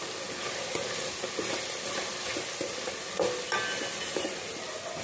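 Thick masala paste frying in oil in a metal pot, sizzling gently under the scrape of a spatula stirring it, with two louder clinks of the spatula against the pot about three and a half seconds in. The paste has cooked to the stage where the oil separates.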